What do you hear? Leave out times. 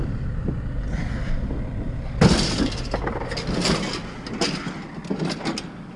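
Repeated knocks, clunks and scrapes of a jammed refrigerator being pried and shifted loose in a pickup truck's bed liner.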